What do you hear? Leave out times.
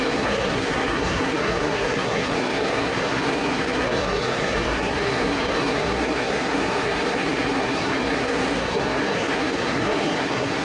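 Fellows Hydrostroke FS 400-125 CNC gear shaper under power, giving a steady mechanical hum with two steady low tones and no stroking rhythm.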